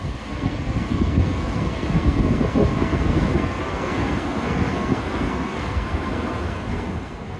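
Nankai 50000 series rapi:t electric train crossing a river bridge. Its wheels make a continuous rumble and clatter on the rails, with a faint steady whine on top, easing off near the end as the train passes.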